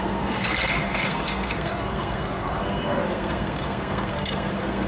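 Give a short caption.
Steel load chain of a manual chain block clinking and rattling in irregular, scattered clinks as it is handled, over a steady low hum.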